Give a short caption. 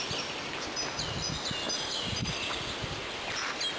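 Songbirds singing: high, quick chirping phrases repeated in two spells, over a steady hiss of outdoor background noise.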